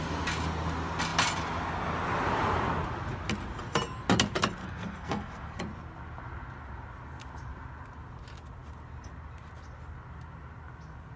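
Handling clatter of a steel circular saw blade and a metal straightedge being set down and positioned on a plastic truck-bed liner: scattered clinks, then a quick cluster of sharp clacks about three and a half seconds in. After that only faint light ticks as the blade is marked with a pen.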